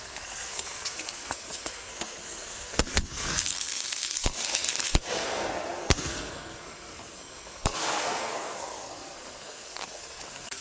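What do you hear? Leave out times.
Consumer fireworks going off: a steady hissing crackle of burning sparks.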